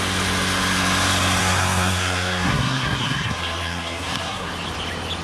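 Steady low engine hum over a faint outdoor rush, with a shift in its pitch pattern a little under three seconds in.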